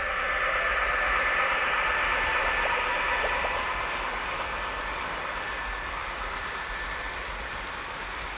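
O scale model train running on three-rail track: the wheels rolling with a steady mechanical rattle and a faint motor whine. It is loudest in the first couple of seconds, then slowly fades as the train moves away.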